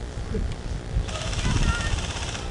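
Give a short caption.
Airsoft gun fire.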